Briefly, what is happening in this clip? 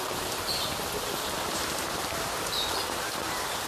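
Steady rain falling on garden plants and surfaces.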